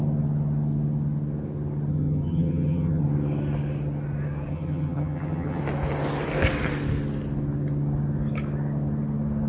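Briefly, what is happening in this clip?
Steady low hum holding one pitch, with wind rumbling on the microphone and a few faint chirps early on.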